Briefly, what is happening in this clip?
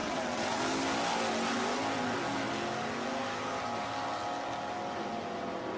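AMC AMX drag car's V8 sitting at the line.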